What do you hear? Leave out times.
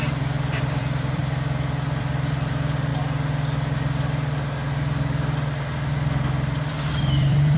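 Jeep Wrangler's engine running low and steady as it crawls over rock.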